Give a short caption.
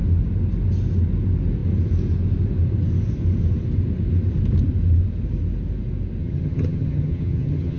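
Steady low rumble of a car driving through town streets, heard from inside the car: engine and tyre noise.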